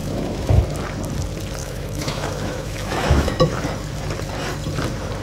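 Hands rubbing flour and melted smen together in a glass mixing bowl: a faint, crumbly rustling, with a few soft knocks against the bowl.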